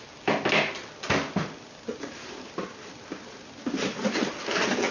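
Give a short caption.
Handling noise from unpacking a cardboard box: cardboard flaps rustling and scraping, with items lifted out and set down on a wooden bench in irregular knocks and clatters.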